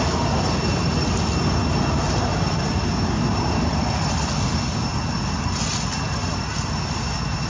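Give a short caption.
Steady low outdoor rumble, with a faint steady high-pitched whine running above it.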